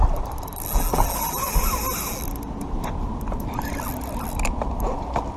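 Spinning reel being cranked to reel in a hooked fish: its gears turn with a run of fine, rapid clicks, and a brief higher buzz comes from about one to nearly two and a half seconds in. A low rumble on the microphone comes in the first half-second.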